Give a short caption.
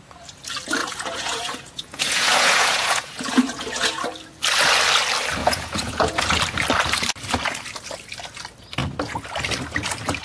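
Peeled sugarcane sticks being washed by hand in a plastic basin of water.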